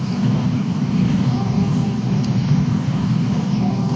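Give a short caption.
Bald eaglet wheezing.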